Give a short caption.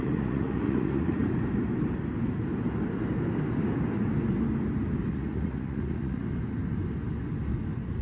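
R68A subway train pulling into an underground station.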